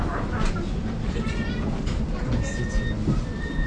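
Interior of a Luxembourg City tram: the tram's steady low rumble, with faint voices of passengers. A steady high-pitched tone comes in about two-thirds of the way through.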